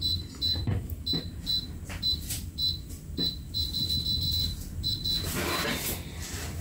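Medek air fryer's touch control panel beeping at each press of the timer-down button as the cooking time is set, a string of short high beeps at one pitch. The beeps come about two a second, then quicken into a near-continuous run of rapid beeps about four seconds in.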